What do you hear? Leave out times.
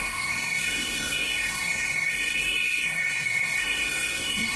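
Two-tone sirens of fire-brigade emergency vehicles, a fire engine and a crew van, sounding in alternating high-low steps, more than one siren at once at different pitches.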